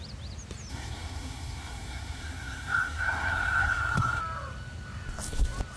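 A rooster crows once in a single falling call of under two seconds over quiet outdoor ambience. A sharp click cuts across the crow, and a loud thump and a smaller one follow near the end.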